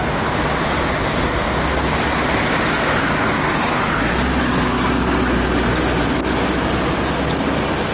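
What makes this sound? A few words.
weir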